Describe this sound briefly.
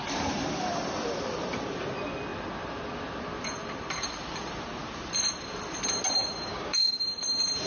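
CNC double-end pipe chamfering machine running with a steady mechanical hum.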